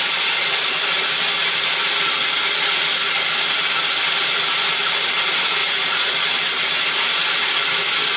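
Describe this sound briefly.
A180 corn-cracking mill, a 2.2 kW (3 HP) electric motor belt-driving a pair of 180 mm stone grinding plates, running under full load as dried corn kernels feed through the wide-open gate and are cracked into grits. A steady, unbroken grinding noise.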